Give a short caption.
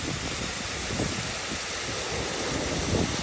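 Rushing, splashing water from a small waterfall pouring onto rocks and ocean surf churning into a rocky pool: a steady hiss.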